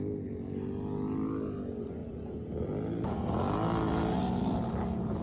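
Four-wheeler (ATV) engine revving hard as it skims across water, its pitch rising and falling. A rush of water spray joins in about three seconds in.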